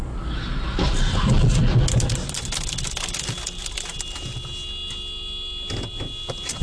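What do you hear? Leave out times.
Steady road rumble heard from inside a moving car.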